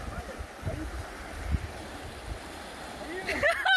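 Fast river rapids rushing, with a low, uneven rumble underneath; a man starts shouting near the end.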